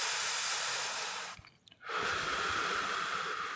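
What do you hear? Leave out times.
Sleeping Labrador puppy breathing through its nose against a blanket.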